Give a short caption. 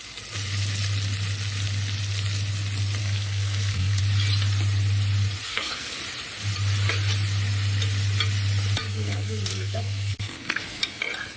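Sliced onions sizzling in hot oil in an aluminium pressure cooker, stirred with a steel spoon scraping against the pot.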